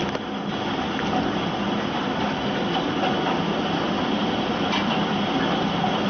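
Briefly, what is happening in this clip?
Heavy thunderstorm downpour.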